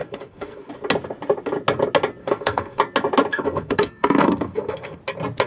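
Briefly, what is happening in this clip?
Rapid clicks, knocks and rattles of a small electric motor being handled against the bandsaw's metal frame during dismantling.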